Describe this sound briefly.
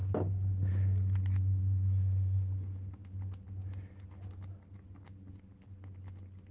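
Key blank being worked in an Ilco 30 mm padlock for impressioning: light metallic clicks and scraping.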